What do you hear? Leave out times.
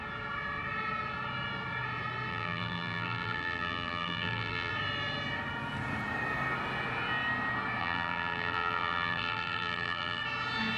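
Several German fire engines' two-tone sirens (Martinshorn) sounding together, each alternating between a high and a low tone and overlapping out of step with the others. Under them runs the low rumble of the trucks' diesel engines as the convoy drives past.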